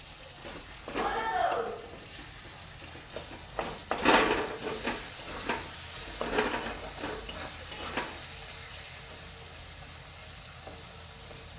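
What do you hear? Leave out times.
Chopped tomato, garlic and onion sizzling in hot oil in a metal kadai, stirred with a metal spatula that scrapes and clicks against the pan again and again.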